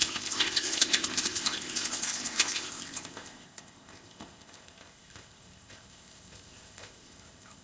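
Kitchen tap running hard into a stainless steel sink, water splashing on the steel bowl. It is shut off about three seconds in, and only a few faint clicks follow.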